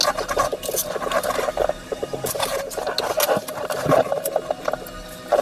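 Gloved hands working at a panel: fast, light scratching and ticking with scattered sharper clicks, a cluster of clicks near the end.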